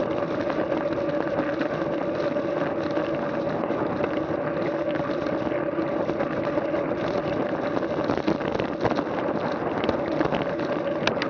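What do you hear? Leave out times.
A vehicle's engine running at a steady speed: a constant droning hum, with a few sharp knocks and rattles.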